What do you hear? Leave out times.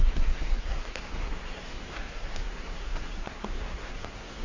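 Steady rain falling.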